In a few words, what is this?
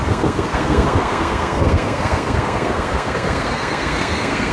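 traffic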